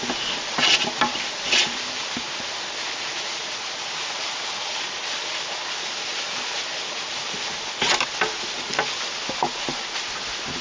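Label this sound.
tool strikes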